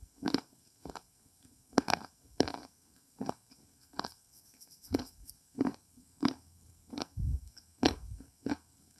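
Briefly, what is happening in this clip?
Close-up crunching and chewing of dry chunks of edible clay.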